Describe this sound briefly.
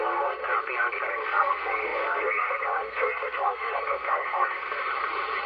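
Single-sideband voice traffic on a Uniden Bearcat 980SSB CB radio tuned to channel 38 LSB (27.385 MHz): distant stations talking without pause over band noise, thin and narrow-sounding through the radio's speaker, with the words hard to make out.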